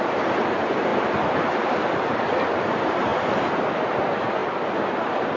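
Sea waves washing steadily against the breakwater's concrete blocks and rocks, with some wind.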